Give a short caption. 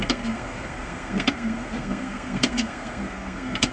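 Car cabin noise while driving slowly on snow-covered streets.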